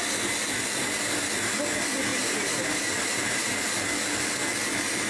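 Electric blender, its motor unit mounted on top of a jug, running steadily with a high whine as it purées tomatoes, pepper, onion and bread into a thick gazpacho paste.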